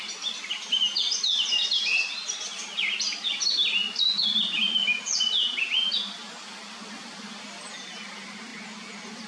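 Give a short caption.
Songbirds singing in three spells of quick, high chirping phrases, the loudest sound, over a steady low hum of honeybees flying at the hive entrance.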